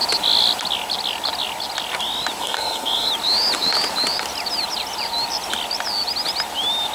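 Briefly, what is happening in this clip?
A faint chorus of birds calling from a flock: many short, high calls overlapping almost without a break, with a few light clicks.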